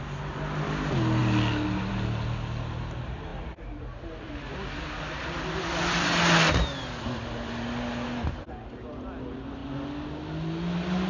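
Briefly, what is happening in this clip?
Sports cars accelerating past one after another on a hill climb, their engine notes rising as they come.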